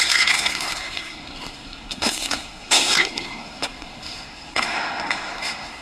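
Empty metal spray-paint can clattering on concrete with a metallic ring, then a few separate sharp knocks as it strikes hard surfaces again.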